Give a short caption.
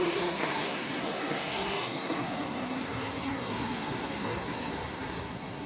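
Crashed helicopter's turbine engine spooling down: a whine of several pitches that slowly falls and fades away.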